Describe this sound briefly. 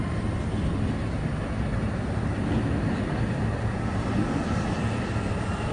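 EG2Tv Ivolga electric train running past along the rails, a steady rumble with a whine from the train.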